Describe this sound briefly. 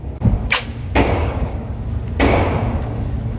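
Gunfire at an indoor shooting range.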